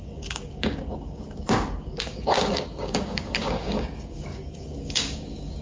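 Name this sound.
marker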